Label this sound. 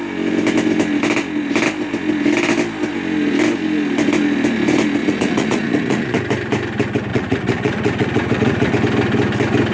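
motorcycle engine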